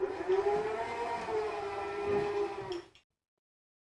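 Electric motor of an ActSafe ACC battery-powered rope ascender running with a steady whine that wavers slightly in pitch, stopping suddenly about three seconds in.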